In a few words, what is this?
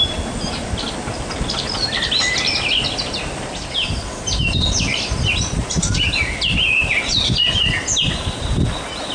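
songbird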